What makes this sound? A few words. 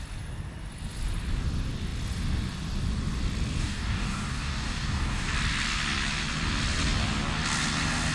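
propeller aircraft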